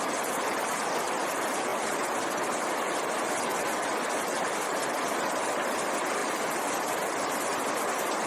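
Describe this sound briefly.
Fast, shallow mountain stream rushing and splashing over boulders: a steady, unbroken rush of water.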